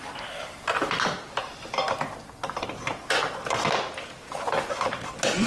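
Hand tools clicking, tapping and scraping on the metal parts of a motocross bike as a part is worked into place, with a quick run of taps near the end.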